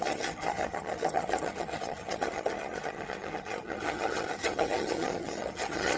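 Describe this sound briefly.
Omega black badger shaving brush swirling lather over the face: a faint, rapid rustle of many quick bristle strokes.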